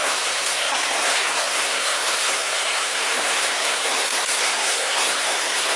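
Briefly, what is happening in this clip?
Steady rain falling on a puddle and wet fallen maple leaves: a constant hiss with many separate, sharper drop splashes scattered through it.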